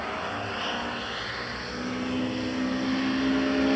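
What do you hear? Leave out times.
Ford Escort RS 2000 rally car approaching at full throttle.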